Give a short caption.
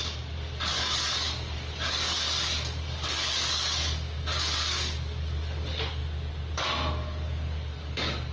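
90-amp flux-core arc welder laying self-shielded welds on light-gauge steel studs.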